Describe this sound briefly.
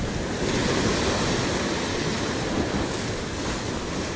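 Sea surf breaking and washing over rocks, with wind buffeting the microphone.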